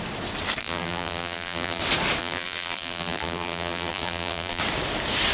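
Leaves and grass stems rustling and crackling in short spells, with a sharp snap about half a second in and the loudest rustle around two and a half seconds in.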